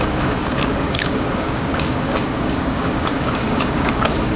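Close-miked chewing of a mouthful of spaghetti and plant-based meatball: soft, scattered wet mouth clicks over faint steady room noise.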